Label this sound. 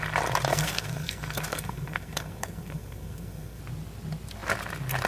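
plastic packaging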